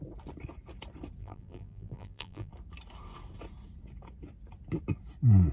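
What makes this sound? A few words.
chewing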